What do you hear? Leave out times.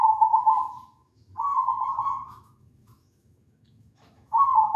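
Zebra dove (perkutut) cooing.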